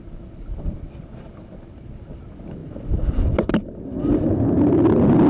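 Wind rumbling on the camera microphone while wading in shallow water, with water sloshing, growing louder about three and a half seconds in. A couple of sharp clicks come about three seconds in.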